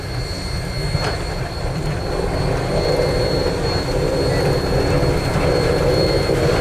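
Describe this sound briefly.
Western Maryland Shay No. 6 geared steam locomotive working past under heavy smoke, growing louder as it draws near and goes by.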